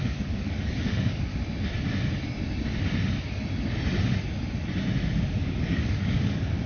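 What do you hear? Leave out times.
A train rolling past: a steady heavy rumble with a rhythmic clickety-clack of wheels over rail joints.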